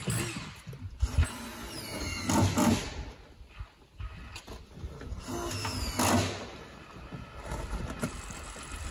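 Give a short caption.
Carpentry on wooden concrete footing forms: a few sharp knocks of wood and tools.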